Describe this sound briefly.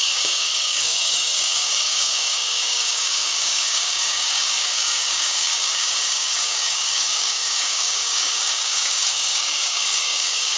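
Sawmill band saw ripping a long wooden plank along the grain: a loud, steady hiss of the blade cutting through the wood.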